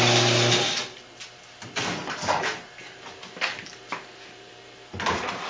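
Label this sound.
electric motor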